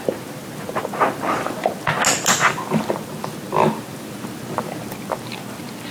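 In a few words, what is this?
clicker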